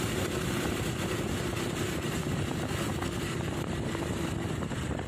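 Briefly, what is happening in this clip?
Motor vehicle engine running steadily on the move, with road and wind noise.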